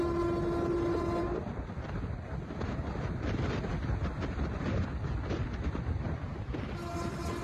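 Indian Railways electric locomotive horn sounding one steady tone that cuts off about a second in. Then comes the rumble and clatter of a train's wheels running over the track, and the horn sounds again near the end.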